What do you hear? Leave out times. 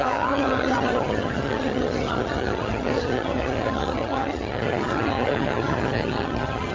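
Crowd chatter: many people talking at once, their voices overlapping so that no words stand out.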